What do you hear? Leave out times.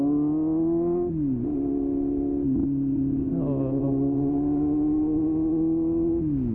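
Kawasaki Z800's inline-four engine with a loud exhaust, accelerating hard through the gears.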